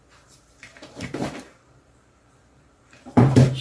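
Handling noise from working a grosgrain ribbon bow on a metal duck-bill hair clip: a soft rustle about a second in, then a louder knock and clatter near the end.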